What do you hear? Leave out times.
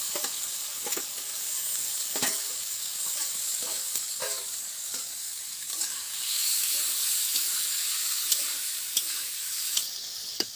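Spice masala and small fish frying in hot oil in a steel kadai, sizzling, while a metal spoon stirs and scrapes with frequent clinks against the pan.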